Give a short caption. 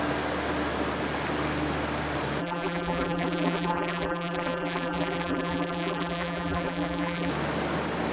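Motorboat engine running steadily under load, with water rushing along the hull as the boat pushes upstream against a strong flood current.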